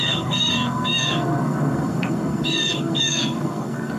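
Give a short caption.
A bird calling in short, harsh repeated calls, nine in all, in groups of four, two, one and two, over a low steady background hum.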